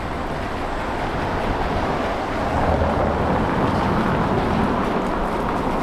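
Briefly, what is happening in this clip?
Steady rattling rumble of small buggy wheels rolling over cobblestones.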